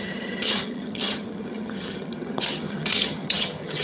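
Vegetable peeler scraping down a carrot in short strokes, about six scrapes at uneven spacing, over a faint steady hum.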